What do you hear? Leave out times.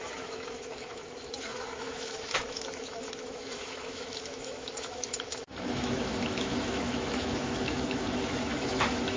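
Marinated chicken pieces sizzling as they fry in hot oil in a pan, over a steady low hum, with a couple of sharp taps of the spatula or tongs on the pan.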